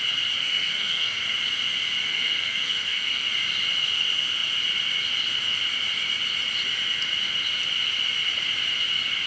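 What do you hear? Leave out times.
A dense chorus of insects: a continuous high-pitched drone that holds steady without breaks.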